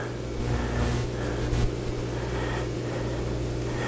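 Large knife sawing through smoked beef brisket on a plastic cutting board, a few soft slicing strokes over a steady low hum.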